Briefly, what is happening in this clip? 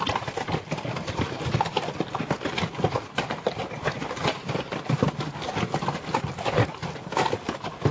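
Pack mule train walking past on a rocky dirt trail: a dense, irregular clopping of many hooves on stone and packed dirt.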